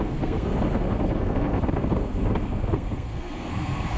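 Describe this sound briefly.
Wind rushing over the microphone of a camera on a moving bicycle, a steady, loud, low rush.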